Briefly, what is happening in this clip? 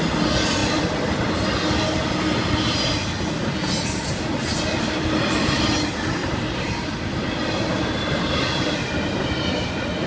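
Florida East Coast Railway intermodal freight train rolling steadily past over a grade crossing: continuous rumble and clickety-clack of the container and trailer cars' wheels on the rails, with some steel-wheel squeal.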